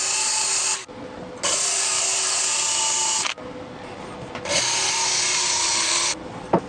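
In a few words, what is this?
drill grinder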